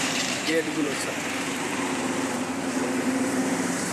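Small motorbike engine running steadily close by, a low even hum, with a man calling out a single word about a second in.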